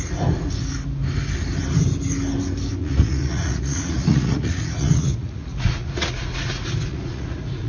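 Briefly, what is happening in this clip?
1095 carbon-steel pocketknife blade being stroked back and forth on a Shapton Glass whetstone: a scratchy rasp of repeated sharpening strokes, grinding the bevel to raise a burr.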